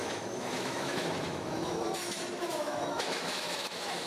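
A combat robot's spinning weapon whines at a steady high pitch after spinning up, with a lower hum beneath it. The whine stops about three seconds in.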